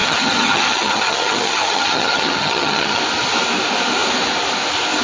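Steady whirring of machinery, an even rushing noise with a few faint high steady tones, like a motor-driven fan or blower.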